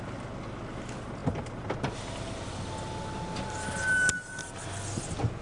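Cabin of a 4x4 Sprinter van rolling slowly: steady engine and road rumble, with a short electric whine about two and a half to four seconds in as a power window goes down.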